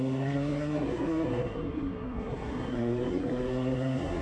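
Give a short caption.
A car engine accelerating hard, its pitch rising steadily.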